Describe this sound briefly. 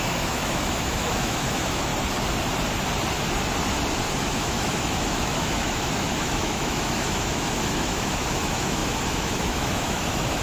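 Loud, steady rush of whitewater rapids and cascades on the Kaveri River at Hogenakkal, tumbling over rocks.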